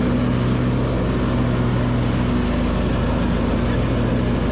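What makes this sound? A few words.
lawn tractor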